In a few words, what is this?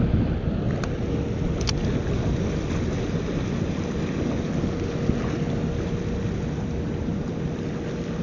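wind and water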